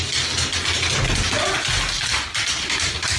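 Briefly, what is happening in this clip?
A dog's claws clicking rapidly and irregularly on a hardwood floor.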